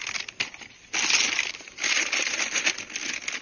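Plastic pasta packet crinkling and crackling as it is worked and torn open with wet hands, in uneven bursts that get louder about a second in.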